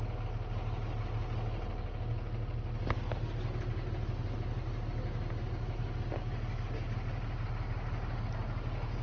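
Steady low engine drone, as of a vehicle idling, with a couple of light clicks.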